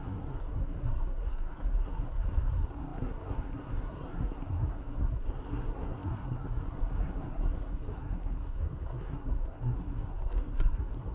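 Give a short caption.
A car driving in heavy rain on a wet road: a steady low rumble of engine and tyre noise under an even rain hiss, with a few faint clicks.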